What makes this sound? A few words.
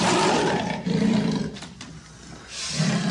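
leopard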